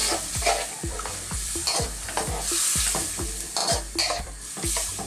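Bacon and mushroom cream sauce sizzling in a hot wok while a metal spoon stirs it, with repeated scrapes and clicks of the spoon against the pan.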